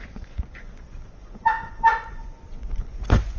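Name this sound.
animal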